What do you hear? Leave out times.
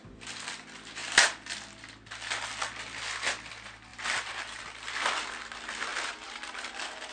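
Clear plastic packaging bags crinkling and rustling as the monitor's wrapped parts are lifted out and handled, in irregular surges.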